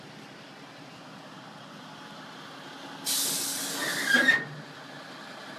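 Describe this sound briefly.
Caterpillar 3406B inline-six diesel of a 1991 Volvo Autocar dump truck running.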